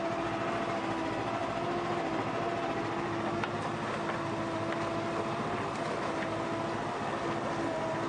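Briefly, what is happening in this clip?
Outboard motor running steadily as the lobster boat cruises under way, a constant drone with an unchanging pitch.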